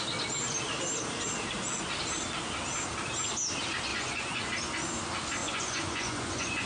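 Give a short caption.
Great blue heron chicks calling in the nest.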